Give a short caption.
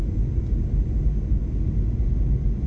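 Airliner cabin noise on descent to land: the steady low rumble of the jet engines and rushing air heard from a window seat, with a faint steady high whine above it.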